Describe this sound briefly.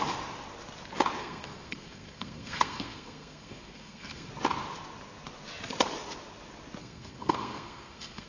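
Tennis rally in an indoor arena.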